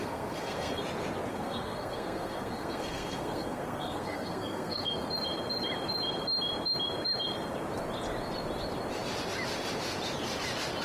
what midnight sounds like
Spring night with brids chirping in the forrest and a waterfall in the background. A little loud on the recording.
birds, night, Spring, waterfall